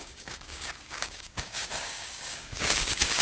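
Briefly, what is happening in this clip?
Pencil scratching on paper in short irregular strokes.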